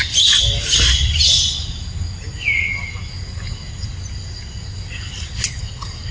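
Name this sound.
chirps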